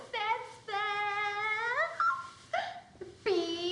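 A woman's voice chanting a cheer in a series of high, drawn-out calls, the longest held for about a second, with short gaps between.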